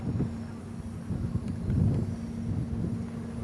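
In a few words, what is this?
wind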